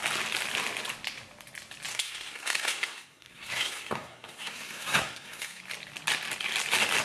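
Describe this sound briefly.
Clear plastic packaging bags crinkling and rustling on and off as packaged hair bundles are handled and held up.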